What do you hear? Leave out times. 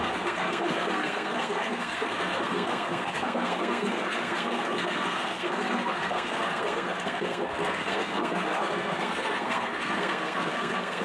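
Water running steadily from a bathroom tap.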